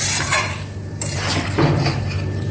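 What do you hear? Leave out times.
A metal spatula scrapes and clinks against a kadai while a saucy curry is stirred.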